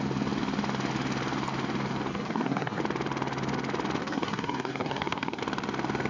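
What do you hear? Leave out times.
Eurocopter AS350 helicopter running on the ground with its main rotor turning.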